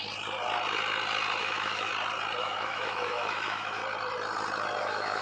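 Mahindra Arjun Novo 605 DI-MS 4x4 tractor's diesel engine running steadily while driving an 8-foot Shaktiman rotavator through the soil. The engine holds an even pitch under the rotavator's load, which it carries without strain.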